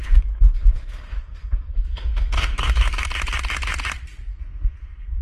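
Airsoft guns firing: scattered sharp shots, then a rapid full-auto burst starting about two and a half seconds in and lasting about a second and a half, over a steady low rumble.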